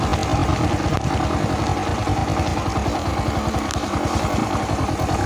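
Yamaha motorcycle engine running steadily under way, over a constant hiss of wind and road noise, with a sharp click about a second in.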